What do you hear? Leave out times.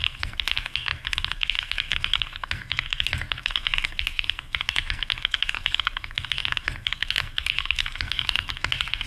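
Fast typing on a TG67 V2 mechanical keyboard fitted with stock Gateron Summertime V2 linear switches, straight out of the box: a creamy clack with a deeper tone from the keyboard. The keystrokes run in a dense stream.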